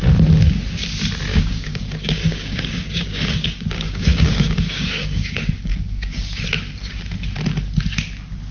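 Leather-gloved hand rubbing along the shafts of black leather cowboy riding boots: a scratchy leather-on-leather rustle and crinkle that comes in repeated swells, with a few small clicks.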